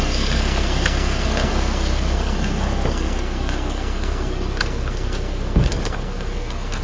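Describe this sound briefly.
A car on the street.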